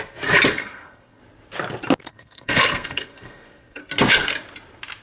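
Coping saw cutting through 12 mm plywood held in a vise: about five short, separate sawing strokes, roughly a second apart.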